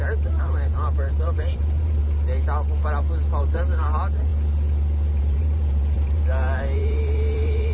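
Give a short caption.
Diesel truck engine droning low inside the cab while driving.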